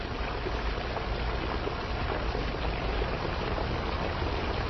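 A steady rush of water spraying out of an egg-shaped nozzle on the end of a garden hose.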